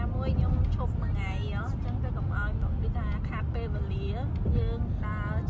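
Steady low rumble of road and engine noise inside a car's cabin at highway speed, under people talking.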